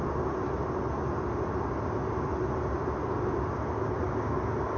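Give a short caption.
Steady cabin noise of a Bombardier CRJ-700 regional jet in flight: an even rush of air with a low, constant hum from its two rear-mounted GE CF34 turbofan engines.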